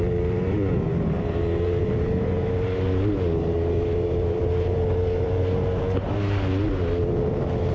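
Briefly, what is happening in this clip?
Motorcycle engines running at speed over a steady low drone.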